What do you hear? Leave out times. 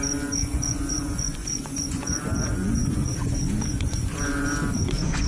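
Frogs calling at night.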